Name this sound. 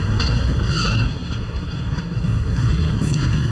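wind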